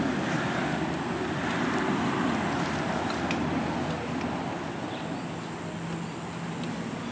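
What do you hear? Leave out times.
Motor vehicle noise.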